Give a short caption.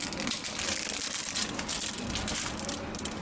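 Paper and a clear plastic bag crinkling and rustling in the hand in irregular crackly bursts, with scattered clicks: a paper instruction sheet and a remote control still in its plastic wrapper being handled.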